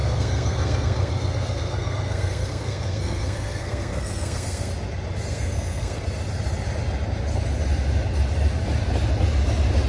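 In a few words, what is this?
freight train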